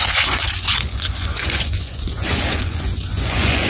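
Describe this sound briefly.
Crinkly material being handled: on-and-off crinkling and rustling.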